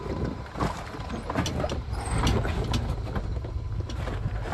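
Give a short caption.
Lifted Honda Civic's engine running at low revs as the car crawls over rocks, with irregular knocks and crunches along the way.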